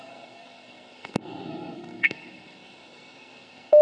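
Sharp clicks and pops over low background noise. Two quick clicks come just after a second in, a short high blip follows about a second later, and a louder cluster of pops comes right at the end.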